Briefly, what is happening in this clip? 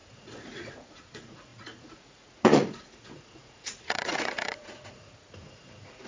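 Tennis racket string being pulled through the frame's holes in short swishes, mixed with sharp clicks and knocks from the stringing machine's clamp and turntable as the string is handled, clamped and tensioned.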